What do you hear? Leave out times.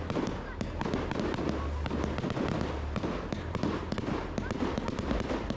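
Fireworks display: a rapid, continuous barrage of sharp bangs and crackles as small shells burst in quick succession.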